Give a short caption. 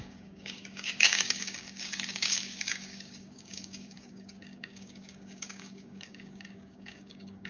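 Potato chips crushed between the fingers.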